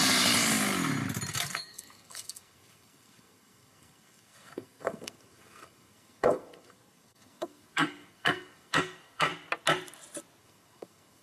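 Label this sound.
hammer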